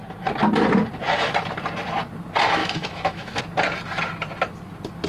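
Stiff white plastic packaging tray creaking and clicking as toy pieces are pulled out of it, in a run of irregular sharp clicks and short rustles that are loudest about half a second in.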